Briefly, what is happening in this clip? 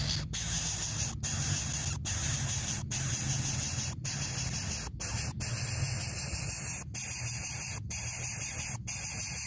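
Coucal nestling hissing at the nest.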